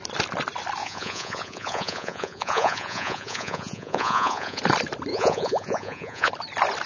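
Muddy water sloshing and splashing in a plastic tub as a toy is scrubbed and swished about by hand, in irregular uneven splashes.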